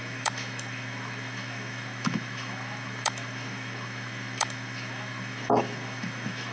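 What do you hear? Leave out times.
Computer mouse clicking, single sharp clicks at uneven intervals.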